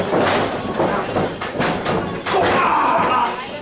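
Several thuds on a wrestling ring as two wrestlers grapple and shift their feet on the mat, with spectators shouting.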